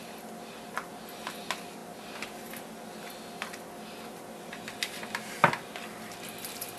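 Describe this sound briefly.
Fingers working minced raw tuna in an aluminium tray: soft wet squishes and scattered light clicks and taps.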